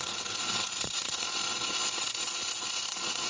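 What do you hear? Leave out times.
MIG welder arc running a continuous bead of solid wire onto the nodular cast-iron Dana 60 axle center section.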